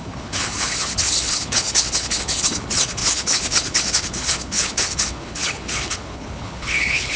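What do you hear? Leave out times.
Short scratchy strokes of a nail tool working on an acrylic nail, scraping and rubbing in quick runs.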